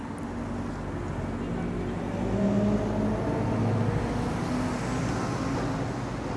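City road traffic: a motor vehicle's engine grows louder as it passes, loudest about two to four seconds in, then eases off over the general traffic noise.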